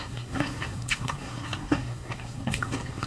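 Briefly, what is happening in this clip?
Close-miked biting and chewing of elote, a boiled corn cob coated in mayo and crushed Hot Cheetos: repeated crunchy bites of the kernels and chewing.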